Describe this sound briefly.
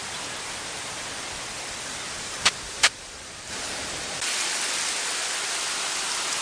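Waterfall rushing at close range, a steady even roar of falling water.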